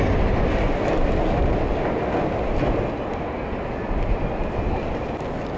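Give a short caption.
Plastic bags rustling and crinkling as clothes are handled and packed into them, in short irregular bursts.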